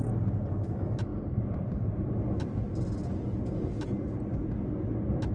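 Steady low rumble and air noise inside a moving cable car gondola cabin, with a faint tick about every second and a half.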